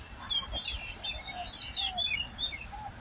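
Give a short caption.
Small birds chirping and calling, many short overlapping chirps and whistles.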